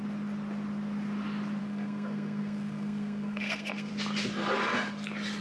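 A steady low hum throughout. About three and a half seconds in comes a second or so of scratchy scraping and clicking as the pine board and the corbel are handled on the workbench.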